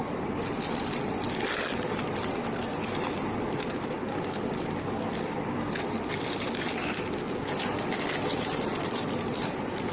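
Plastic film crinkling in short rustles and crackles as processed cheese slices are peeled out of their wrappers, with one louder crinkle about one and a half seconds in, over a steady background hum.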